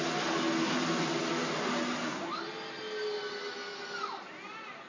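Fanuc R2000iB/165F industrial robot in motion: a loud steady rushing noise for about the first two and a half seconds, then the servo drives' whine rising in pitch, holding and falling away as the arm speeds up and slows to a stop.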